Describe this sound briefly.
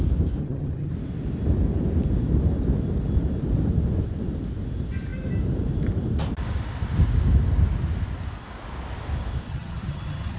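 Wind buffeting the microphone: a low rumble that rises and falls in gusts.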